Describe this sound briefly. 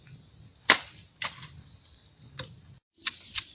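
Machete chopping into young bamboo shoots: a few sharp, well-spaced chops.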